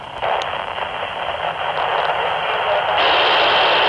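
Handheld FM transceiver's speaker playing hiss from the IO-86 satellite's FM downlink between contacts, with no voice on it. The hiss gets louder a little after three seconds in.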